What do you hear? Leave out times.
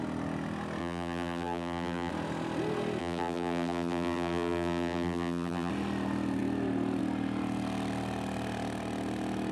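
Suzuki KingQuad 750 ATV's single-cylinder engine running hard under load as it pulls a weight sled, a steady loud drone.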